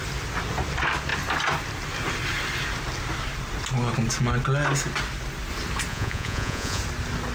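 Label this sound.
room ambience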